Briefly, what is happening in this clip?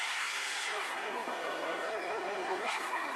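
Kawasaki Ninja H2R's supercharged 998 cc inline-four running hard on a dyno, loud throughout. The revs climb in long rising sweeps and fall sharply, again and again.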